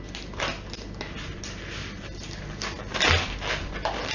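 Crinkly plastic wrapper of a Cadbury Dairy Milk Oreo chocolate bar being peeled and pulled open by hand, in a string of irregular crackles, loudest a little after two and a half seconds in.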